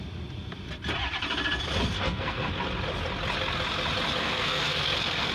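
Ford 7.3L Powerstroke V8 turbodiesel being started: it cranks, fires about one and a half seconds in, then runs steadily.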